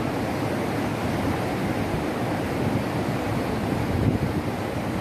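Steady rush of turbulent floodwater pouring through a tidal sluice gate and churning into foaming white water below; the gate leaf is stuck open and cannot close against the rising tide.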